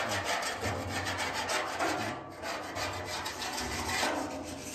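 Rapid, even rasping strokes of a hand tool, a wire brush or scraper, worked back and forth over an old iron door. It is scrubbing off rust and old paint to prepare the metal for repainting.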